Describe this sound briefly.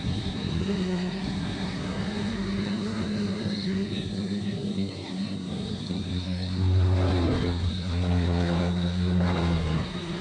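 DJI F450 quadcopter's brushless motors and propellers running, heard from a camera fixed to the airframe: a steady hum with a high motor whine.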